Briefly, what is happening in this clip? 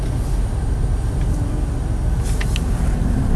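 Steady low rumble of car engine and road noise heard from inside a car creeping through traffic, with a few light clicks scattered through it.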